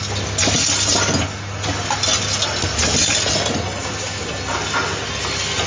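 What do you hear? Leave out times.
Automatic counting and packing machine with three vibratory bowl feeders running: a steady low hum under a constant metallic clinking rattle of screws and plastic anchors.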